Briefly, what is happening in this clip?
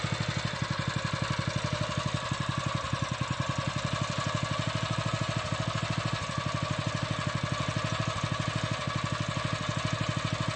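A small engine running steadily at a constant speed, with an even rapid pulsing.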